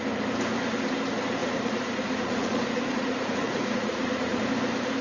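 Clausing metal lathe running at 600 rpm with a steady hum, while a center drill in the tailstock drill chuck cuts into the end of a spinning brass bar.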